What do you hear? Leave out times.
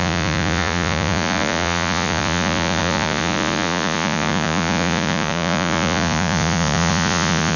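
Street traffic noise.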